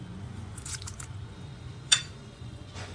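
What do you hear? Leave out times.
Sliced onions being handled in salted water in a glass bowl: a few short wet splashes and clinks against the glass.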